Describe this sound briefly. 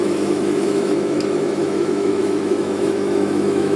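A steady low mechanical hum that holds the same pitch and level throughout.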